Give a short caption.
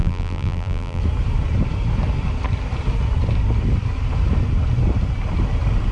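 Wind buffeting the microphone: a steady, unbroken low rumble with a fainter hiss above it.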